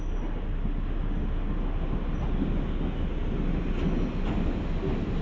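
Kominato Railway KiHa 200 series two-car diesel railcar running slowly into the station alongside the platform. Its engine and wheels make a steady rumble that grows gradually louder as it draws in.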